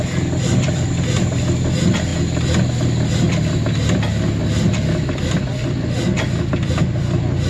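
Antique horizontal stationary gas engine running, a steady low drone with faint clicking over it.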